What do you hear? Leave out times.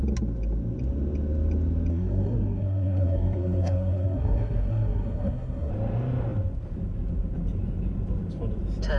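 Car engine and road noise heard from inside the cabin as the car pulls away from the kerb on a hill and drives along a residential street.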